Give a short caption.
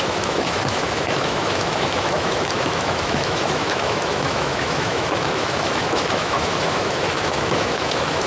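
Gentle rain falling steadily: a constant soft hiss of rainfall with many scattered, sharper individual drops pattering throughout, a few of them louder than the rest.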